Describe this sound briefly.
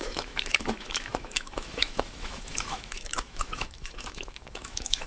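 Eating raw soy-marinated black tiger prawns: fast crackling and crunching of prawn shells with chewing, throughout.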